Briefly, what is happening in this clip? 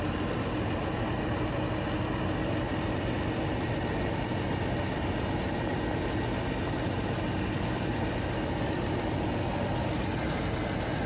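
2004 Chevrolet Trailblazer engine idling steadily.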